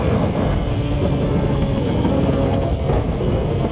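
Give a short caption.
Road vehicle travelling at speed: a steady rumble of engine and road noise under heavy wind buffeting on the microphone, with a faint engine tone held through it.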